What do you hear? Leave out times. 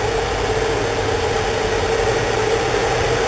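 CFR Class 41 (060-EA) 5100 kW electric locomotive running slowly past, a steady hum with one clear mid-pitched tone over a low rumble, growing louder as it draws closer.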